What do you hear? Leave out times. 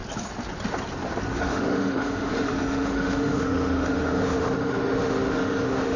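Engine of a Toyota four-wheel-drive heard from inside the cabin while driving a rough dirt track.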